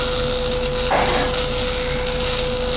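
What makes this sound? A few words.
steel knock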